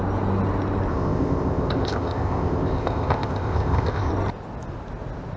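A motorboat engine running steadily with a low hum. It cuts off suddenly about two-thirds of the way through, leaving quieter outdoor noise.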